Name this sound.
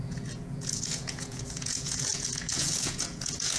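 card pack wrapper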